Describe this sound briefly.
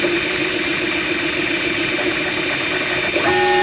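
MakerBot Replicator 2 desktop 3D printer running a print: a steady hum from the extruder fan and motors.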